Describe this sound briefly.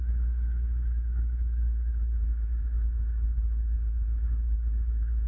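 Diamond DA20 light aircraft's piston engine and propeller droning steadily, heard inside the cockpit on final approach.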